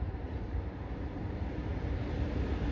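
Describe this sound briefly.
A class 182 (Siemens Taurus) electric locomotive hauling a rake of passenger coaches passes by, wheels rolling and clattering over the rails.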